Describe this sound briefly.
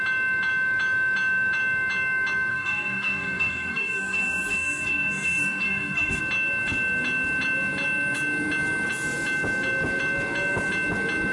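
Level crossing warning bells ringing continuously at a fast, even rate while an electric suburban train passes, its motors giving a rising whine.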